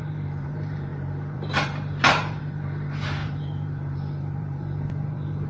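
Steel kitchen utensils knocking together: two sharp clanks about one and a half seconds in, half a second apart, and a softer knock a second later, over a steady low hum.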